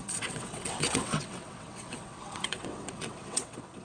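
Scattered light clicks and handling rustle of a 9-volt battery being fitted to its snap connector inside the plastic handle of a Bluebird BO-350 infrared thermometer.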